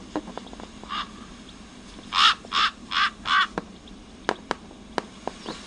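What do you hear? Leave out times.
Recorded bird calls of several species played one after another.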